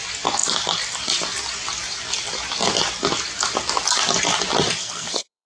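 Irregular sharp crackles and taps from wet forest foliage, a dozen or more, coming in clusters; they stop suddenly shortly before the end.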